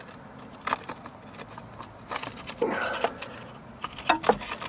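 A few light clicks and rubbing as the ABS wheel-speed sensor cable and its plastic retaining clip are handled and pressed into place against the suspension, with scattered single clicks and a short scuffling patch in the middle.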